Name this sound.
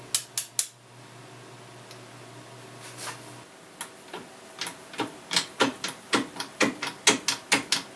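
shop press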